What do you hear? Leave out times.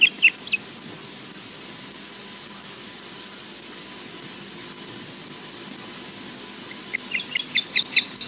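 Osprey calling.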